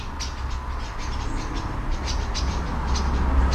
Post Box, Malton, UK - Blackbird dusk ...
Blackbird dusk ... SASS ... bird calls from ... house sparrow ... robin ... tawny owl ... starling ... plenty of traffic noise ...